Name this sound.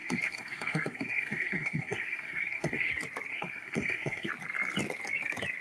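golf drive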